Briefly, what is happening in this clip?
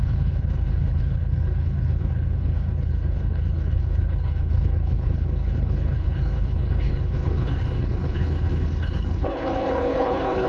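Horn of a CN freight train's lead GE GEVO diesel locomotive sounding for a grade crossing as it approaches.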